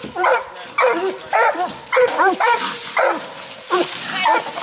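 Walker hounds barking in short, repeated barks, about two a second, in a steady run without pause.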